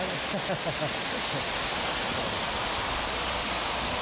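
Public fountain's water jets splashing steadily down into the basin, a constant rushing hiss. A few short voice sounds break in during the first second and a half.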